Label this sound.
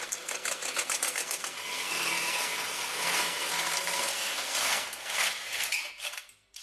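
power tool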